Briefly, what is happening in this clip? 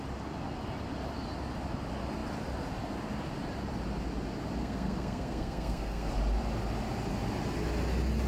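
Street traffic with a heavy vehicle's engine running close by.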